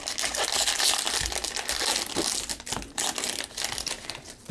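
A plastic trading-card pack wrapper crinkling as it is torn open and handled, a dense run of crackles that thins out about four seconds in.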